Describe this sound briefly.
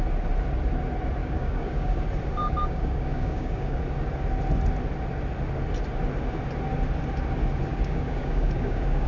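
Steady engine and road noise of a 1-ton truck cruising at highway speed.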